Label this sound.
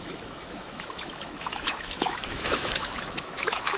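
river water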